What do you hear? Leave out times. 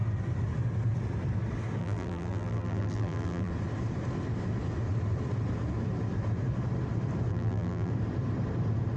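Steady road and engine noise heard from inside a car's cabin as it drives at highway speed, with a strong low rumble.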